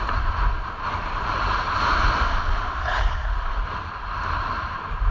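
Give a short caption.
Wind buffeting an action camera's microphone during a downhill ski run, over the steady hiss of skis sliding on packed snow.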